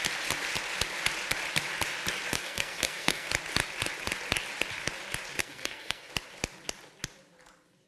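Large audience applauding, with one close pair of hands clapping sharply about four times a second over the crowd's applause. The applause fades away near the end.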